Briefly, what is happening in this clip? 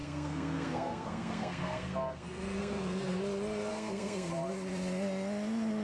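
Several autograss race cars, a saloon and open-wheeled specials, racing round a dirt track, their engine notes rising and falling and overlapping as they rev through the laps.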